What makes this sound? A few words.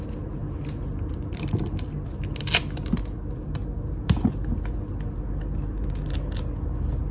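plastic wrapper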